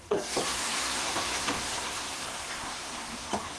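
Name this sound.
food frying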